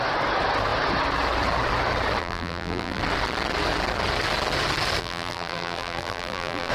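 JR Shikoku 2000 series diesel multiple unit departing under power: a loud, continuous diesel engine roar with a steady low hum as the cars move off.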